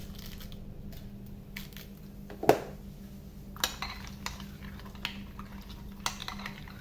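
A metal spoon stirring a liquid marinade in a glass bowl, clinking against the glass several times; the sharpest clink comes a little under two and a half seconds in.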